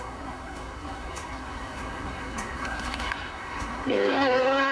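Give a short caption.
A CSX ET44AH locomotive's air horn blowing the grade-crossing signal of two long blasts, one short and one long as the freight approaches.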